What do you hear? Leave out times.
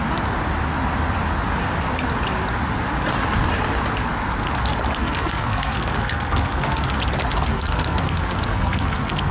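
Mute swans dabbling at the water's edge: many quick wet clicks and small splashes as their bills work in the water, over a steady background hiss. A few faint high chirps come through now and then.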